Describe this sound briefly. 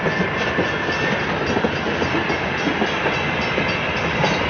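Freight cars rolling past close by, their steel wheels clicking steadily over the rail joints.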